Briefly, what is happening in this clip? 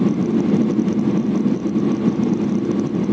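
Steady jet airliner cabin noise on final approach.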